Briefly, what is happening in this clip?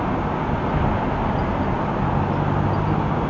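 City road traffic heard from a moving e-bike: steady road noise with the low engine rumble of cars and motorcycles going by, swelling several times.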